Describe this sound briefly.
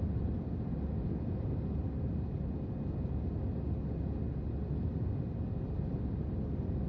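Cabin noise inside an Airbus A321 climbing out after takeoff: jet engines and airflow in a steady low rumble, with faint thin whines above it.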